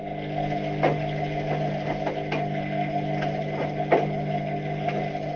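Luxor WM 1042 front-loading washing machine's motor starting up after a pause in the wash and turning the drum with a steady hum. A few knocks come about every one and a half seconds as the drum turns.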